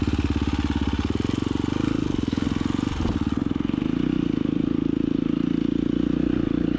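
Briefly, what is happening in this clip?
Husqvarna FE250 four-stroke single-cylinder enduro motorcycle engine running at steady low revs while the bike is ridden.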